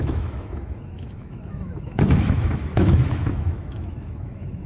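Fireworks going off: a burst dying away at the start, then two more bursts about one and a half and two and a half seconds in, each with a crackling tail, over a steady low rumble.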